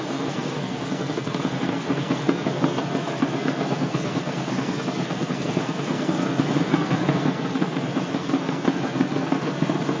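Drums and the dense rattling of many dancers' ankle rattles from an Aztec dance troupe performing, a continuous, steady clatter.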